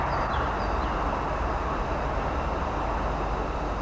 Birds singing, natural gas reduction station drone, cars droning in the distance, passenger train passing by to enter Koprivnica train station. Recorded with Zoom H2n (MS, on a tripod).